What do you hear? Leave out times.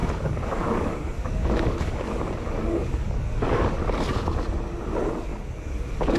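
Mountain bike riding fast down a dirt singletrack: wind rushing over the microphone, tyres running on the dirt and the bike rattling and knocking over roots and bumps.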